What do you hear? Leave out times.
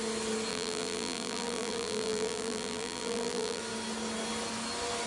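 Bissell PowerForce Compact Turbo upright vacuum's 6.2-amp motor switched on for a test run after reassembly.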